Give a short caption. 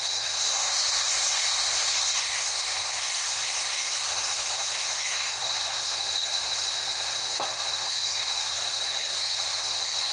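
Sawmill band saw running and ripping a timber plank fed by hand: a steady, loud, high whine with the hiss of the cut.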